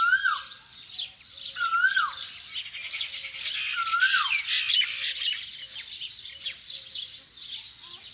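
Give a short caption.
Many birds chirping in a dense chorus.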